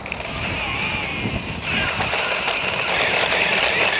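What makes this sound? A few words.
electric drill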